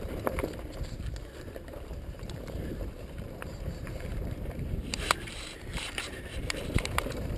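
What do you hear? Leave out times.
Downhill mountain bike ridden fast over a rocky dirt trail: a steady low rumble of tyres and wind on the microphone, with scattered rattles and knocks from the bike.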